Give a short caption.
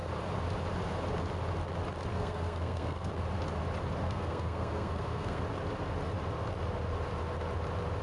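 Cabin noise of a Ford Cortina Mk3 GXL cruising at a steady speed.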